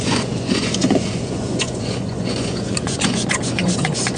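Crinkling and crackling of a plastic snack bag of sour cream and onion rings being opened and handled, a run of sharp irregular ticks over the steady low hum of a car.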